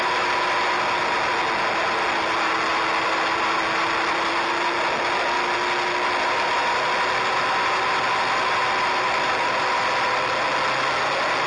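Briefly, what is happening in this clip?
Kawasaki inline-four sport motorcycle riding at a steady cruise, heard from a camera mounted low by the front wheel: loud, even wind and road rush over a faint engine note that drifts slowly in pitch.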